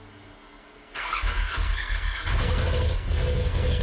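A 2020 Polaris RZR Turbo S's turbocharged twin-cylinder engine is cranked by its starter about a second in. It catches within about a second and a half and settles into steady running. This is the first start after a Stage 6 big-turbo kit install.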